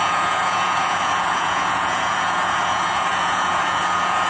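A steady rushing hiss with a low hum underneath, unchanging in level.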